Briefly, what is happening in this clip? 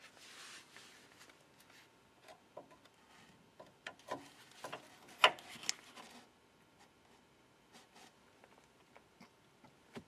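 Metal clinks and scraping from a spanner and key being worked on the corroded nut of a car's front anti-roll bar link, a nut that resists turning.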